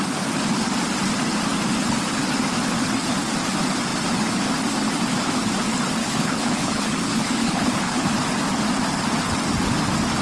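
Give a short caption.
A steady, even rushing noise with no clear engine tone and no separate events, holding one level throughout.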